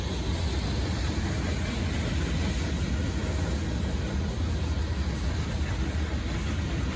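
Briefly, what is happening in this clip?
Union Pacific freight train's hopper cars rolling past over a road crossing: a steady, loud rumble of steel wheels on rail that does not let up.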